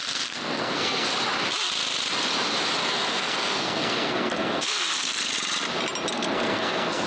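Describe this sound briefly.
Pneumatic wrench running in short bursts as it drives the flange bolts, over steady assembly-line noise.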